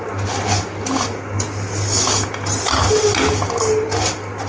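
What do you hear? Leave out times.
Silicone spatula stirring and turning dry vermicelli as it roasts in a little ghee in a nonstick wok: a repeated dry scraping and rustling of the strands against the pan.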